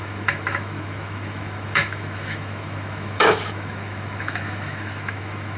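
Scattered light clinks and taps of a knife and a slotted metal spatula against a ceramic plate as a cake is cut and a slice is lifted, the loudest clink about three seconds in. A faint steady hum lies underneath.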